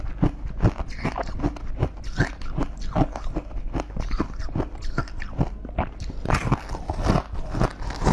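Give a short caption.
Close-miked soft green jelly making a dense run of quick wet, sticky clicks and squelches as it is handled and eaten.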